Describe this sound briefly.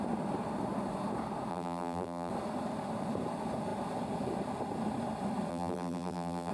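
Ground firework fountain burning, a loud steady rushing hiss of sparks.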